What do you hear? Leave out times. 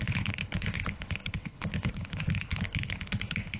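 Steady fast typing on an OwLab Voice65 mechanical keyboard with lubed and filmed Alpaca linear switches, a polycarbonate plate, Poron foams and PBT Cherry-profile keycaps, the board resting on a bare desk without a mousepad. A dense run of keystrokes broken by a few short pauses.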